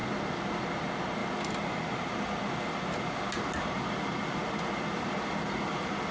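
A steady hum, with a few light metallic clicks from a lathe's three-jaw chuck being tightened with its chuck key; the sharpest clink comes about three and a half seconds in, as the key comes out.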